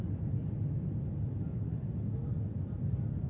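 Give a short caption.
Steady low rumble of the Jakarta–Bandung high-speed electric train at full speed, about 325–329 km/h, heard inside the passenger cabin.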